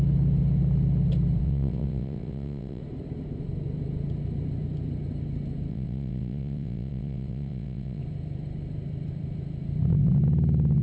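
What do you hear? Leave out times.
2011 Subaru WRX's turbocharged flat-four heard from inside the cabin. It drones loudly.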